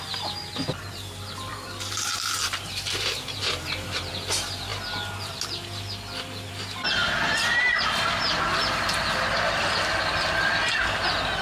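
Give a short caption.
Chickens clucking and calling.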